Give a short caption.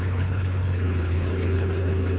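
125B hydraulic excavator's diesel engine running steadily, heard from the operator's seat, its note shifting a little a few times as the boom and bucket are moved.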